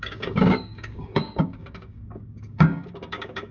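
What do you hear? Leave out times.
Ratchet wrench with a 1-inch socket unscrewing a riding mower's blade bolt: quick runs of ratchet clicks and metal clinks.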